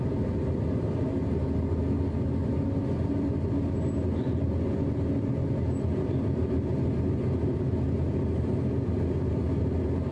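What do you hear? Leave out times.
Tugboat's diesel engine running steadily, an even, loud low drone heard on deck close to its exhaust stacks.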